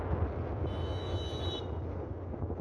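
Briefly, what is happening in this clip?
Wind rushing over the microphone of a moving TVS motorcycle, with the bike running underneath.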